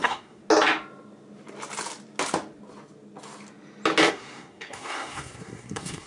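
Plastic Blu-ray cases and a remote control being handled and set down on the top of a Blu-ray player: about half a dozen sharp plastic clacks and knocks at irregular intervals, with rustling and sliding in between.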